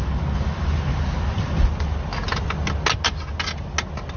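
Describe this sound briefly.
Scattered sharp plastic clicks and small clinks of hands working wiring harness connectors and clips loose inside a truck cab, over a steady low hum.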